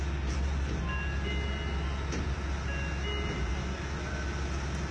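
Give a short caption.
Steady low rumble of Okinawa's Yui Rail monorail car running along its elevated track, heard from inside the car.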